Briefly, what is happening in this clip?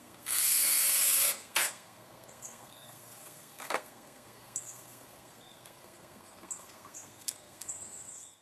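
Cordless drill driving screws through a plywood panel into a wooden frame.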